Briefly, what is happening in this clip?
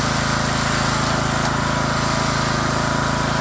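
Craftsman LT3000 lawn tractor engine running steadily at a constant speed, with a steady low hum.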